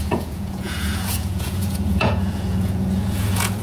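Handling noise from the rear trailing arm being worked into its bracket by hand: a faint click near the start and one sharp knock about two seconds in, over a steady low hum.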